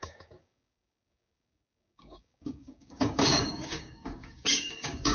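Louvered sheet-metal front access panel of a Carrier gas furnace being lifted off: a faint click, then a run of metal rattles and knocks over the last three seconds, loudest about halfway through.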